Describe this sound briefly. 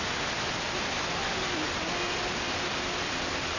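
FM radio receiver (Tecsun PL-606) tuned to a station too weak to hold, giving a steady static hiss. Faint traces of the broadcast show through the noise a couple of times, the sign of the signal almost gone between aircraft reflections.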